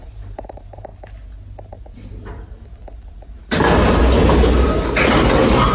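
Automatic sliding doors of a Curti hydraulic lift rumbling and rattling open, starting suddenly almost three and a half seconds in after a quiet stretch of small clicks. A thin steady high tone sounds for about a second near the end.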